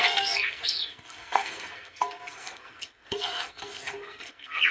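Fingers rubbing and scraping around the inside of a wet stainless-steel bowl, wiping out its milky residue, in several short scrapes with pauses between them.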